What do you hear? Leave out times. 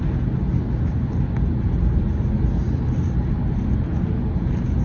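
Steady low background rumble, with faint irregular scratches and light clicks of a needle and thread being drawn through fabric and the holes of a button.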